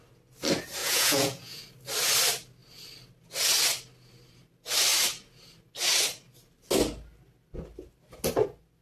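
A rubber balloon being blown up by mouth: about six long puffs of breath, roughly one a second. A sharp click about six and a half seconds in is the loudest sound, followed by a few brief rubbing and handling noises of the balloon.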